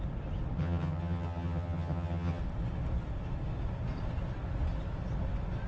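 Kia Bongo 3 truck on the move: a steady deep engine and road rumble with no changes.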